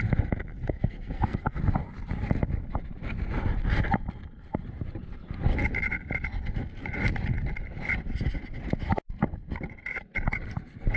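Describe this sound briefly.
Rustling and brushing of leaves and stems against the body-worn action camera and gear, with irregular footsteps and knocks as the player pushes through undergrowth and walks along a path. Short high chirps recur many times.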